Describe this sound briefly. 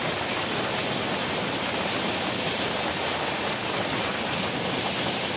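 Jan Shatabdi Express passenger train running at speed, heard from on board beside an open window: a steady rumble and rush of wheels on the rails.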